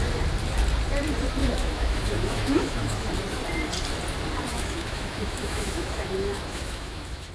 tuman, Keelung - Tourist
A group of tourists of different nationalities in the pavilion to rest, Sony PCM D50 + Soundman OKM II